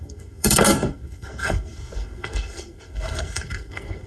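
Chopped green onions being handled on a cutting board: one sharp knock about a second in, then quieter scraping and shuffling as the pieces are pushed together.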